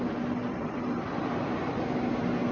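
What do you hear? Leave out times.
Retired R42 subway cars hauling a garbage train along elevated track. The wheels make a steady running noise on the rails, under a steady low hum.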